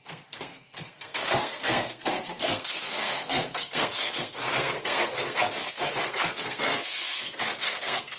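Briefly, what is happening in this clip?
Hand saw cutting through old ceiling laths in rapid rasping strokes, mixed with knocks and cracks of the wood being worked, with two brief pauses.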